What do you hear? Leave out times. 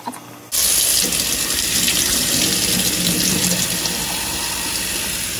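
Kitchen faucet running steadily onto a raw whole chicken held over a stainless steel sink.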